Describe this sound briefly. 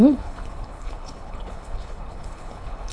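Close-miked chewing of pinakbet vegetables, pork and rice eaten by hand, with wet mouth clicks and small crunches scattered throughout.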